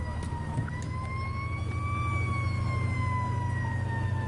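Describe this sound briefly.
Fire engine siren wailing, slowly rising and falling, heard from inside a fire engine's cab over the truck's steady low engine drone.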